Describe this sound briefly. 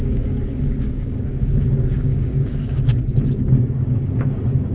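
Tram running along its track, heard from inside the car: a steady low rumble.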